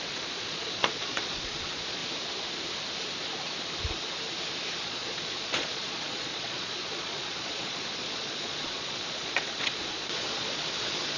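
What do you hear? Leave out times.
Steady rush of running water, like a stream.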